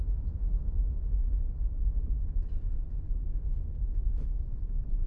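Steady low rumble of a vehicle driving along a road: engine and tyre noise.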